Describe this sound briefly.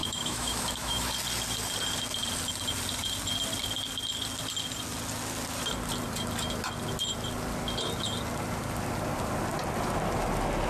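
Metal takoyaki picks clicking and scraping against a cast-iron takoyaki pan as the balls are turned, in quick runs of light metallic ticks with a faint ringing, over a steady sizzle of the cooking batter.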